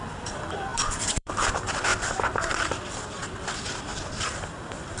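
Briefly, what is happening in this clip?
Hand-handling noises from craft materials.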